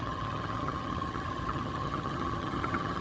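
Distributor test machine running steadily, spinning an HEI distributor held at about 2000 engine rpm, a steady hum with a constant higher whine.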